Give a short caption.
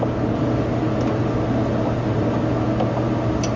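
Steady hum of running machinery.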